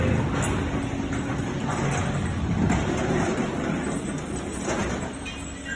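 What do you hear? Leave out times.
A wheeled steel rack hung with motorcycle parts is pushed across a concrete floor into a powder-coating curing oven, rumbling and rattling as it rolls.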